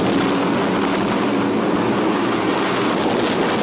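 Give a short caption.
Steady, loud rumbling roar of a large explosion, slowly dying away.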